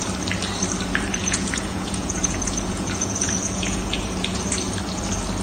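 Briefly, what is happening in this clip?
Cats eating wet food and licking, with many small wet smacks and clicks over a steady low hum.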